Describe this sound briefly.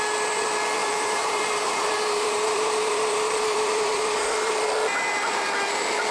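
A cordless drill spins up in several short bursts, driving the screws that hold a hinge template to a door edge.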